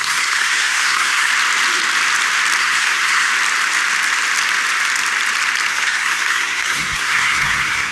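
Large audience applauding steadily, a dense even patter of many hands clapping.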